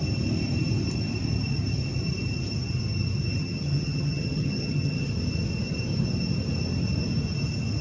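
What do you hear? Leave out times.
Steady high-pitched insect drone, a few even tones held without a break, over a low rumble.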